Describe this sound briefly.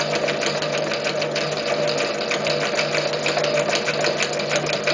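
Necchi Lydia 544 electric sewing machine sewing a zigzag stitch through leather: a steady motor hum under a rapid, even clatter of the needle.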